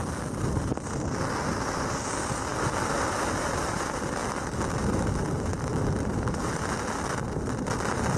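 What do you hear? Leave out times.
Storm wind blowing hard and steadily.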